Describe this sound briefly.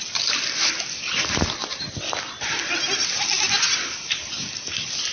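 A herd of miniature goats bleating over a faint outdoor hiss.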